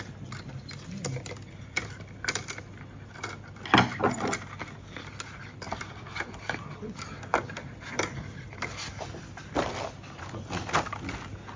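Irregular clicks, taps and light knocks of an LCD panel being taken apart by hand, its thin frame and layers lifting and knocking against each other. The loudest knocks come about three and a half seconds in and again around nine and a half and ten and a half seconds in.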